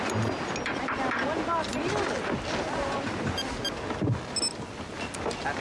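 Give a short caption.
Mostly people talking.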